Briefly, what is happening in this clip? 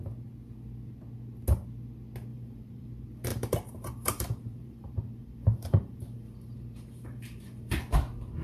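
A bottle of kalbi sauce marinade being shaken and handled.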